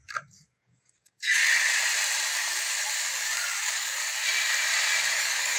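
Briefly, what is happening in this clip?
Fish frying in hot oil, a steady sizzle.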